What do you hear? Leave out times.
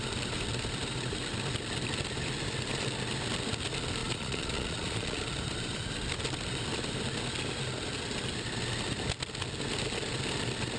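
RC car's motor and drivetrain, recorded by a camera mounted on the car: a steady loud running noise with a whine that rises and falls several times as the throttle changes while the car drives and drifts.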